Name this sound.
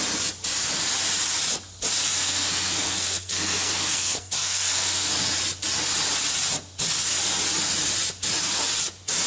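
spray gun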